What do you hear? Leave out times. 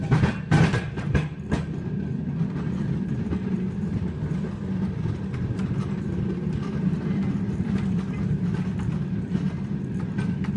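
Narrow gauge pump trolley rolling along the rails: steady rumble of steel wheels on track.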